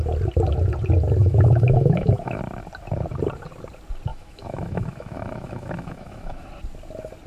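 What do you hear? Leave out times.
Underwater water noise against the camera in several long rumbling bursts.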